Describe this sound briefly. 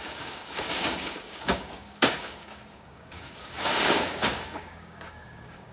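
Machete chopping into a felled banana plant's stalk.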